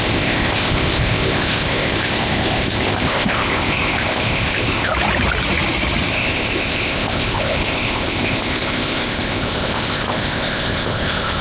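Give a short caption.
Shallow stream running over a stony bed: a steady rush of flowing water.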